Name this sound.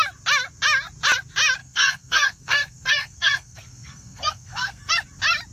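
puppy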